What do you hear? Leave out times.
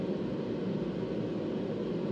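Space heater running with a steady, even whir.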